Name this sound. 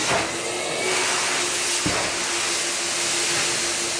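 air blower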